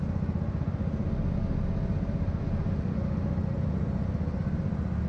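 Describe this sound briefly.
Go-kart engine running steadily, heard from on board the kart as a loud, even low rumble.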